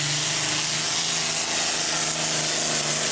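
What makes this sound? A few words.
tractor engine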